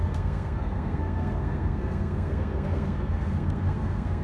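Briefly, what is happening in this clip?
A tram running, heard from inside the passenger car.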